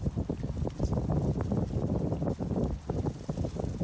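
Strong wind buffeting the microphone: a loud low rumble that gusts up and down unevenly.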